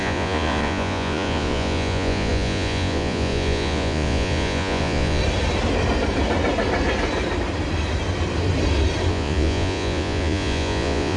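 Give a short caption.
A freight train of loaded tank cars passing close by: a steady rumble with wheels clattering rhythmically over the rail joints, continuing without a break.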